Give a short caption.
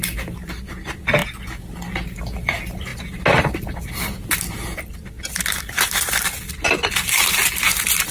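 Crisp wasabi seaweed snack sheets crackling and crunching as a wrap of them is bitten into and chewed.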